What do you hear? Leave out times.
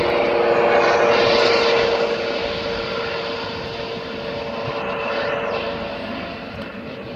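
Rescue helicopter flying away after take-off: the rotor and engine noise, with a steady whine, fades gradually as it recedes.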